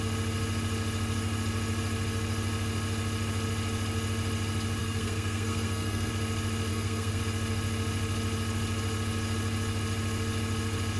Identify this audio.
Sound effects > Other mechanisms, engines, machines
Refrigerator. technical noise
Recorded that sound by myself with Recorder H1 Essential
Ambient, Refrigerator, Room, technical